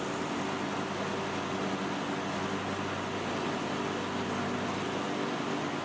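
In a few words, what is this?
riding mower engine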